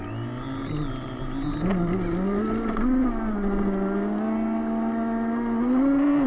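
Motor of a radio-controlled model speedboat in a scale Yamaha 250 outboard, running under throttle with water rushing past the hull. Its pitch climbs about one and a half seconds in and holds, then rises again near the end before dropping as the throttle comes off.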